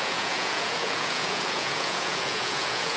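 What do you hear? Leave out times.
Fast-flowing muddy floodwater rushing along a street in a steady, loud torrent.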